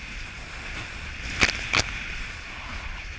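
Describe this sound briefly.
Wind buffeting the action camera's microphone and water rushing under a kiteboard on choppy sea.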